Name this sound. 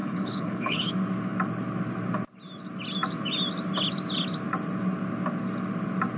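bird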